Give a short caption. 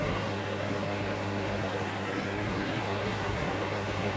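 Steady industrial din of a running sugar mill tandem, where vertical electric motors on planetary gearboxes drive the milling rollers. It is a continuous low hum with a thin, steady high-pitched tone above it.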